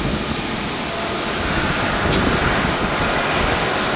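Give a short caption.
Wind buffeting the microphone, an uneven low rumble over a steady wash of distant outdoor noise, with a thin high whine held throughout.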